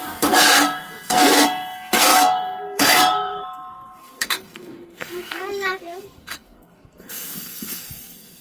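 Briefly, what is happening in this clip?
A young child's voice.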